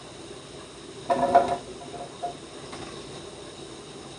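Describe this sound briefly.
Stainless steel mixing bowl clanking and ringing as cut cucumber and ginger pieces are scooped from it by hand into a blender jar.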